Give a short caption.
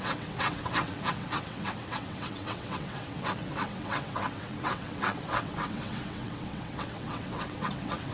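Felt-tip colouring pen scratching on paper in quick short strokes, colouring in a drawing.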